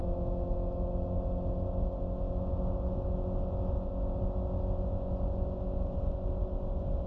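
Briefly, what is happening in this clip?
Honda CB650R's inline-four engine running at steady cruising revs, its pitch holding nearly constant while riding.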